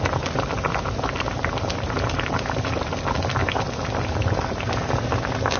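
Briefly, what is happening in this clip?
Pot of ugeoji gamjatang (spicy pork-bone soup) boiling, bubbling steadily with many small pops.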